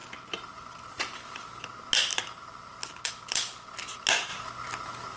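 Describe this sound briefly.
A compact disc being pressed onto the centre hub of a digipak's clear plastic tray, giving a series of sharp plastic clicks and snaps.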